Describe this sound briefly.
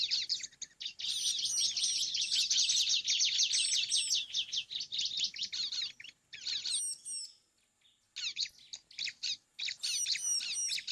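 Ciblek (prinia) singing.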